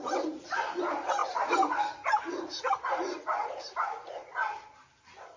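Pitbull barking over and over, about two to three barks a second, stopping shortly before the end.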